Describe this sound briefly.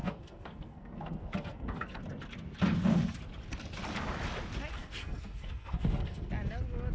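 Wind buffeting the microphone over open water, with scattered small clicks and knocks as a nylon cast net is gathered and swung for a throw from a flat-bottomed boat.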